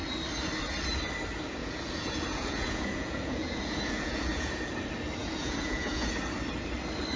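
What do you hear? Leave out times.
Amtrak Auto Train's bilevel passenger cars and enclosed autorack cars rolling past at speed, a steady rumble of steel wheels on rail with a high whine running over it.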